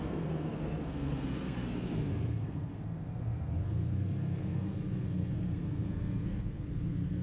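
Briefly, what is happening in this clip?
Lamborghini Diablo SE30's V12 engine running under way, heard close from its engine cover along with wind and road noise, its pitch rising and falling with throttle.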